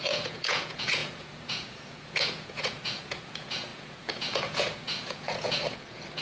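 Red plastic fork clicking and scraping against a cup of chocolate as a toddler eats from it, in irregular short clicks.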